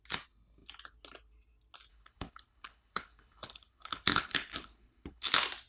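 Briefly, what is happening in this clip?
Clear plastic film being peeled off a phone's midframe and crinkled between the fingers.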